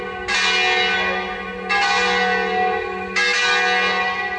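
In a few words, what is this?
church bell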